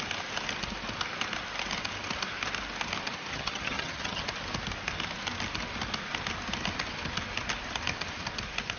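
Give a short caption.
HO-scale model trains rolling on track: a steady rattle of wheels with a rapid patter of fine clicks over the rail joints.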